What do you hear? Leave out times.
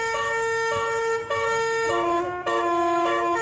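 Bus telolet horn playing a tune.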